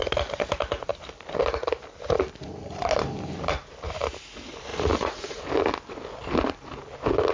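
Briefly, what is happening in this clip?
A person biting and chewing a chocolate bar, picked up closely by a clip-on microphone.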